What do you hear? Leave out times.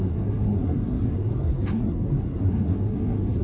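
Steady low rumble of a Boeing 787-8 Dreamliner heard from inside the passenger cabin, with a few faint ticks over it.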